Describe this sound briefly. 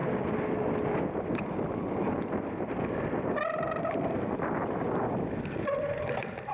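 Cyclocross bike being ridden hard over rough ground: steady wind rush over the microphone with frequent sharp rattles and knocks from the bike.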